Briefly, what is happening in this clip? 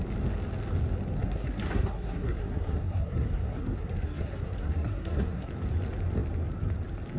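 Steady low rumble of a car driving on a wet road, heard from inside the cabin: engine and tyre noise with a hiss of tyres on wet tarmac.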